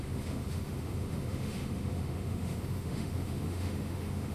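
Inside a MAZ-103 city bus: a steady low drone from the engine and running gear with road noise, and a few faint light rattles.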